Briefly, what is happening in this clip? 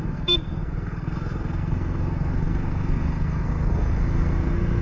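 100cc motorcycle engine running under way.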